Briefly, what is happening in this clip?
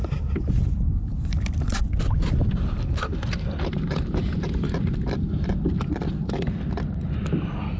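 Scattered clicks, knocks and scrapes of handling on a plastic sit-on-top kayak as the camera and gear are moved about, over a low steady rumble of wind and water on the microphone.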